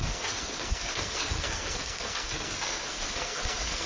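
Rain falling steadily, with scattered drops ticking and wind rumbling on the microphone.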